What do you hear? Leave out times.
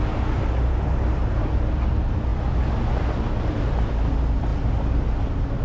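Motorboat engine running steadily as a low rumble, with a rush of water and wind over it.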